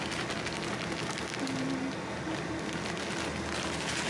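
Crinkling of a plastic bag of brown sugar as it is tipped and shaken over a mixing bowl.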